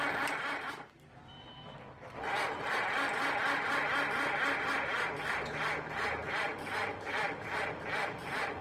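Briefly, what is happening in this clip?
Ford Model T four-cylinder flathead engine running on a test stand on its first start after a full rebuild.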